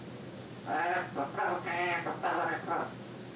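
Double yellow-headed Amazon parrot mimicking human conversation. Starting about half a second in, it gives a string of short speech-like syllables, with the pitch and rhythm of talk but no clear words, lasting about two seconds.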